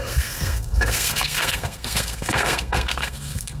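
Paper rustling and brushing under hands as a freshly glued paper piece is smoothed flat on a cutting mat and handled, in a few short irregular scrapes.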